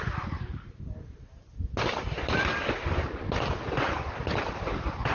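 Gunfire at an outdoor shooting range: an irregular string of about eight sharp pistol-type reports, starting about two seconds in. Before it, low wind rumble on the microphone.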